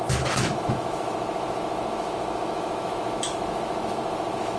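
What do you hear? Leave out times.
A steady machine hum.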